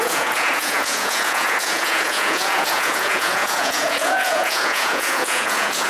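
Congregation applauding, a dense, steady patter of many hands clapping, with a short voice call heard above it about four seconds in.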